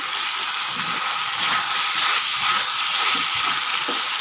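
Cubed potatoes frying in oil in a wok, sizzling steadily, while a spatula stirs them and scrapes the pan.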